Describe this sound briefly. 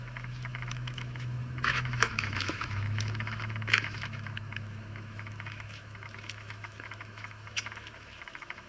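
Sticky glitter slime being kneaded and squeezed by hand, giving irregular wet squelches and crackles that come and go in clusters. The slime has had extra activator and is only starting to hold together.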